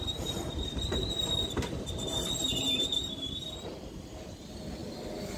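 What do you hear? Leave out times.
R68 subway train running into a station and slowing.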